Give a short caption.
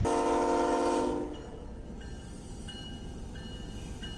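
BNSF diesel locomotives rumbling at low speed.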